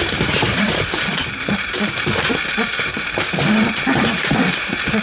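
A litter of 25-day-old English Springer Spaniel puppies scrambling about on a hard wood-effect floor. Their claws make quick, irregular clicks and patter, mixed with brief puppy grunts.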